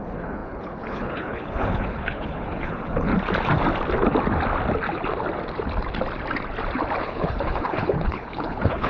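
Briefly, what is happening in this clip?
Ocean surf water sloshing and splashing, with many small splashes.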